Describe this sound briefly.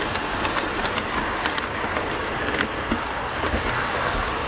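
Model train rolling along the track.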